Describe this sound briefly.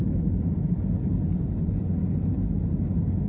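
Airbus A320neo cabin noise in the climb after takeoff: a steady low rumble of the engines and airflow, heard from inside the cabin.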